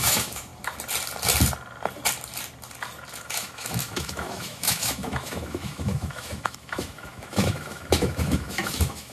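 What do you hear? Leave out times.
Kittens scampering and pouncing, their paws patting and scuffing on a crinkly plastic tarp and carpet in irregular flurries of soft taps and rustles.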